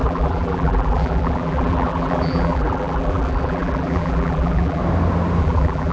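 Street traffic: a steady rumble of passing and idling vehicles with a low engine drone underneath, which grows a deeper second tone about three and a half seconds in.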